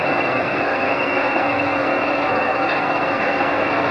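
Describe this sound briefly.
Pair of British Rail Class 20 diesel locomotives running, their English Electric turbocharged engines giving a steady high whistle over the engine note.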